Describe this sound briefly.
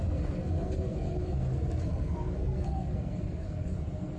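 Inside a moving city bus: the steady low rumble of the engine and road noise.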